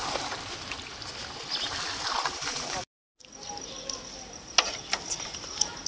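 Chicken karahi curry sizzling in an aluminium pot while a spatula stirs it, with a few sharp knocks of the spatula against the pot in the second half. The sound cuts out for a moment about halfway, and after that a steady high-pitched whine runs under it.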